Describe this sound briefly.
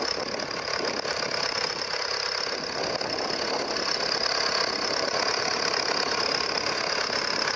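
Nuffield Universal tractor engine running steadily as it pulls a three-furrow plough through the ground.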